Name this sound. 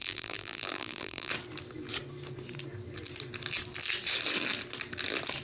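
foil wrapper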